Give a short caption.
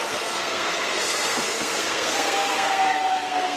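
Electric multiple-unit train running slowly past: a steady rumble of wheels on track with a motor whine that falls gradually in pitch as the train slows.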